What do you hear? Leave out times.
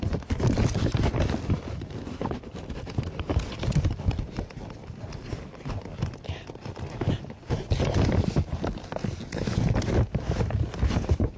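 Handling noise from a hidden camera carried inside a bag: a dense, irregular run of knocks and rustling right at the microphone.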